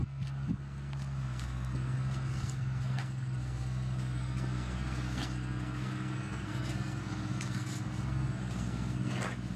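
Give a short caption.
A motor engine running steadily at a low pitch that shifts a few times, with scattered clicks and knocks over it.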